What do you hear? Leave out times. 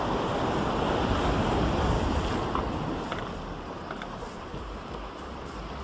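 Sea waves breaking on the shore.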